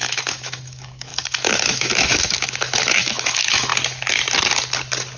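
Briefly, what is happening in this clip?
Wrapping or packaging being torn open and crinkled by hand, with close, crackly rips.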